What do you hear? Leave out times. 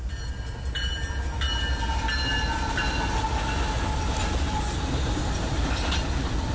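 Diesel freight train approaching and passing.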